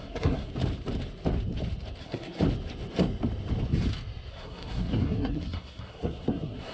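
A damp cloth wiped and scrubbed over a freshly tin-soldered zinc gutter seam to clear off the acid flux, with irregular scraping, rubbing and knocking of hand and rag against the zinc sheet.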